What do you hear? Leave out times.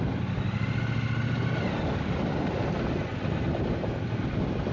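Triumph Bonneville T120 parallel-twin engine running at low revs as the motorcycle creeps across a parking lot, with strong wind buffeting the microphone.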